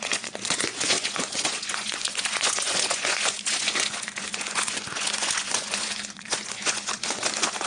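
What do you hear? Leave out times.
Plastic shrink-wrap being peeled and crumpled off a CD jewel case by hand: continuous crinkling and crackling.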